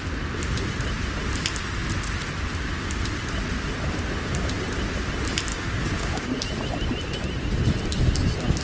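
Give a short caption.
Steady rain falling on wet pavement and puddles, with many scattered sharp drip ticks. Birds are calling.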